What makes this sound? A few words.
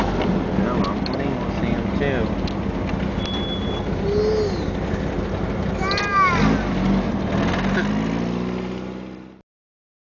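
car engine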